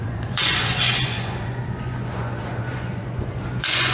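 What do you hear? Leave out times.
Steel two-handed swords (spadoni) clashing blade on blade in a fencing exchange.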